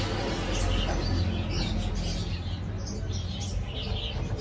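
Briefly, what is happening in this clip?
Small birds chirping.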